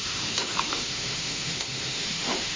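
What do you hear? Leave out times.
Boiled pork hock pieces sizzling in hot oil with onion and garlic as they are sautéed, stirred with a spatula, with a few sharp knocks of the spatula against the pan.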